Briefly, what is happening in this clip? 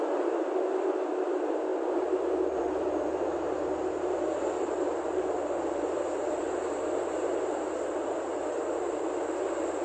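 Steady running noise inside the driver's cab of a KRDI Jenggala diesel multiple unit travelling along the track, wheels on rail and engine together.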